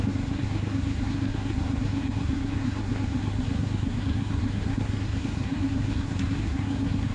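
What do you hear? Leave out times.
Vintage tractor engine idling steadily at close range, with an even, fast chugging beat.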